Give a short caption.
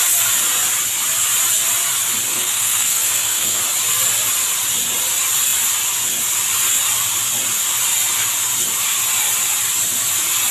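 Compressed-air gravity-feed paint spray gun spraying a car body panel: a loud, steady hiss of air and atomised paint.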